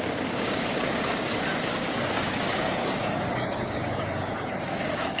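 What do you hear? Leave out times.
Steady engine and road noise of a moving vehicle driving along a road.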